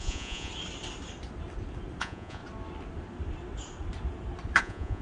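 Hard plastic parts of a take-apart toy excavator clicking and knocking as the arm and bucket are handled and fitted together, with a brief scraping rustle about half a second in. The loudest click comes about four and a half seconds in.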